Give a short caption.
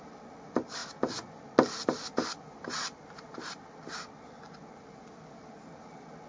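Large flat brush dabbing and scrubbing oil paint onto stretched canvas.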